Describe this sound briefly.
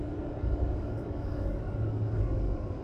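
Ride inside a Škoda Artic X34 light-rail tram in motion: a steady low rumble of the wheels on the rails under the electric drive's whine.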